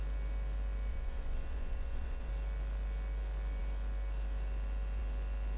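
Steady low electrical mains hum with a light background hiss.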